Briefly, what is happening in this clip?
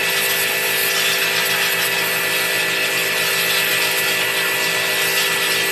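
Pressure washer running steadily: a constant motor-and-pump hum with several steady tones, under the hiss of the water jet spraying.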